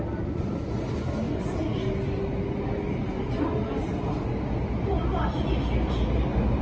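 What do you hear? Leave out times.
Interior of a Bombardier Movia C951 metro car running on the line.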